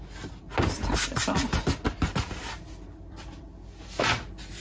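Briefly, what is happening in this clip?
Objects handled and set down on a work table.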